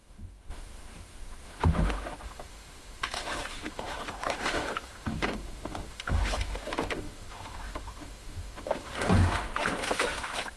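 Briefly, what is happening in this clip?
A hooked redfish thrashing at the side of a skiff as it is landed by hand.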